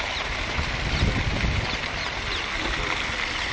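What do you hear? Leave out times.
Steady rush of a fountain's falling water.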